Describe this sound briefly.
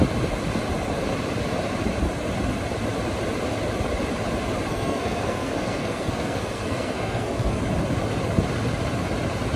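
Farm tractor's diesel engine running steadily at low revs, with waves breaking in the surf around it.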